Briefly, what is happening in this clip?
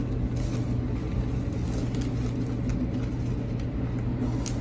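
Rustling and small clicks from artificial rose flowers being handled.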